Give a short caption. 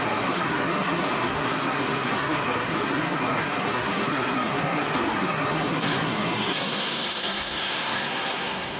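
Fire truck engines running steadily on the fire ground, a loud continuous drone.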